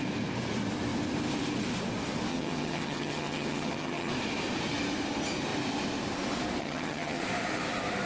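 KTT intercity through train's double-deck coaches passing non-stop at speed, with loud, steady wheel-and-rail noise. Its electric locomotive passes near the end.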